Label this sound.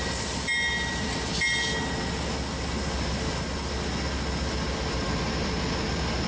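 diesel locomotive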